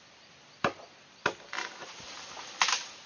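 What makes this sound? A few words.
wood chopping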